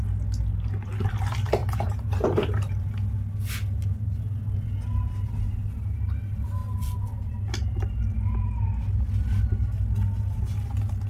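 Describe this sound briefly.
Dry charcoal cement crumbled by hand over a bucket of water, with powder and chunks breaking off and splashing into the water in repeated bursts.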